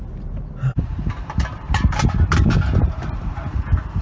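Low steady hum inside a vehicle, then from about a second and a half in a busy run of clunks, clicks and rustling: a car door opening and people climbing out.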